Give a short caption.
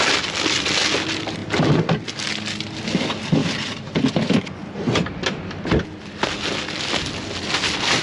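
Thin plastic drop cloth crinkling and rustling as it is unfolded and spread out, with scattered knocks and clunks as paint cans and a bucket are set down on it.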